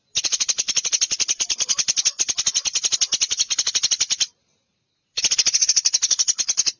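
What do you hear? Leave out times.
Eurasian tree sparrow chattering.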